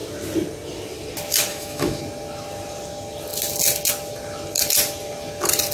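Kitchen knife cutting through fresh lemongrass stalks: a series of short, sharp, crisp cuts, one about one and a half seconds in and then several in quick succession over the last three seconds. A faint steady hum runs underneath.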